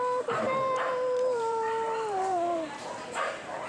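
A dog howling: a short held note, then a long one of over two seconds that slides down in pitch near its end, followed by quieter cries.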